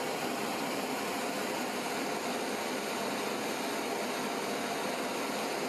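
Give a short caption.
Abrasive chop saw grinding through steel in a series of loud cuts.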